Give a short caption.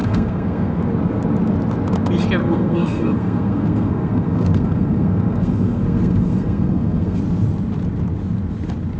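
In-cabin road noise of a car driving on a motorway.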